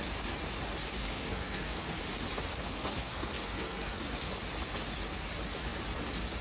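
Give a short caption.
Steady rain storm pouring down: an even, unbroken hiss of rain with many small drop impacts.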